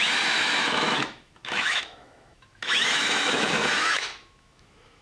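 Ryobi cordless drill spinning a self-centering bit to start pilot holes in wood: two runs of about a second and a half each, with a short burst between.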